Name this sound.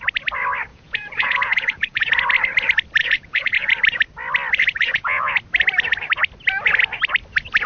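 quail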